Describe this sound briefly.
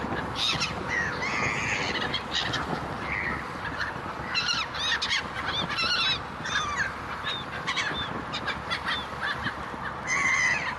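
Gulls calling over the water: many short, harsh cries, some in quick series, scattered throughout. Underneath is the steady rush and faint hum of the moving ferry.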